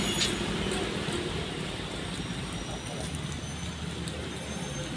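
Steady rain falling on pavement and a wet road, a constant hiss.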